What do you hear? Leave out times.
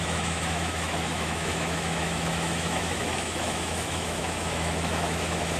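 Steady low mechanical hum at a constant pitch, with a rough noisy layer on top, swelling and easing slightly in loudness.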